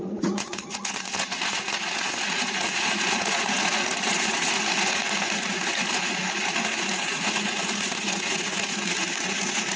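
Electric arc welding on steel: a few short crackles as the arc is struck about half a second in, then the steady sizzling crackle of the arc as a bead is run.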